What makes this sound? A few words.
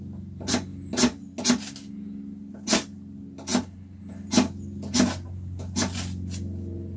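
knife whittling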